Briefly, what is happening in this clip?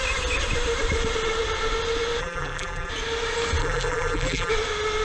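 Electric go-kart motor whining, its pitch rising and falling as the kart speeds up and slows through the corners, over the rumble of the kart on the track.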